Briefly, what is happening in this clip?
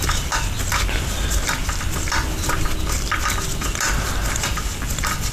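Hand tool turning the bolts of a motorized-bike engine mount: a run of sharp, irregular metal clicks as the bolts are worked down toward snug.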